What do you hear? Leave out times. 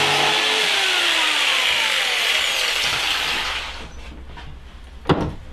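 Electric jigsaw sawing through a wooden board, its motor running at a steady pitch under the rasp of the blade.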